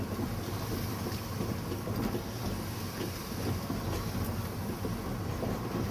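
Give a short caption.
Car driving along: steady, low engine and road noise heard from inside the cabin.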